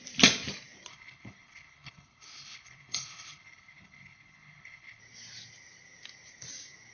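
Handling of a paper pattern with a clear plastic ruler and a marker pen: a sharp tap about half a second in, then scattered short rustles and scrapes of paper and ruler sliding as lines are marked. A faint steady high whine runs underneath.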